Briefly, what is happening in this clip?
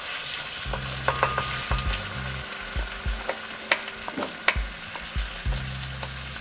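Ginger garlic paste sizzling in hot melted butter in a kadai.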